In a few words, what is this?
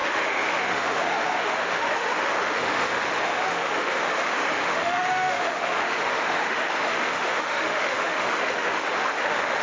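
applause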